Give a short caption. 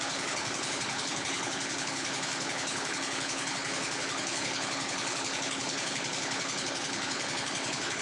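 Rock-boring machine drilling horizontally into hard rock, a rapid, unbroken hammering with a steady hum beneath it.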